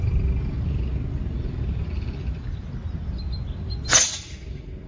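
A single shot from a Gauntlet .30 PCP air rifle firing a slug: one sharp report about four seconds in, with a short ring-off.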